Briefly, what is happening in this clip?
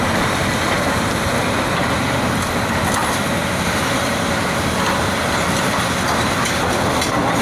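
Hitachi Zaxis 470 LCH excavator's diesel engine running steadily as its bucket digs and scrapes through broken rock.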